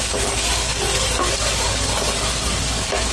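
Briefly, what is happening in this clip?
Water running and being poured into a steel wok of simmering curry.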